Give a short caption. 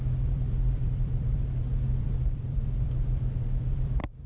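A car engine idling, heard from inside the cabin as a steady low hum.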